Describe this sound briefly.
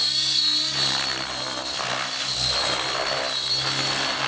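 Radio-controlled 3D stunt helicopter flying aerobatics: a steady rotor hum with a high whine that wavers slightly in pitch as it manoeuvres.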